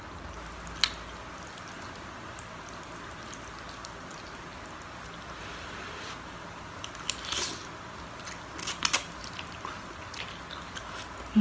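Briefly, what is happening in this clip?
A person eating instant noodles with a metal spoon and fork, quietly.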